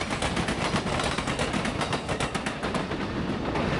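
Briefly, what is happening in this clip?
Amtrak GE P42 diesel locomotive's horn sounding in four blasts.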